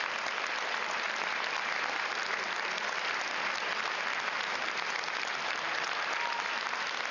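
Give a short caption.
Concert-hall audience applauding steadily and continuously.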